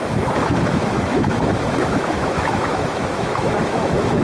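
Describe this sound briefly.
Wind over a mountain lake with small choppy waves lapping and splashing, an irregular patter of little splashes over a steady rush of wind on the microphone.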